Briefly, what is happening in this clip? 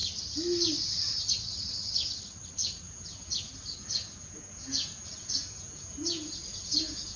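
Outdoor chorus of small wild creatures.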